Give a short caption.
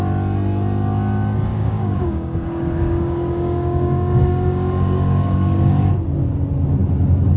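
Ford Mustang 5.0 V8, heard from inside the cabin, accelerating hard.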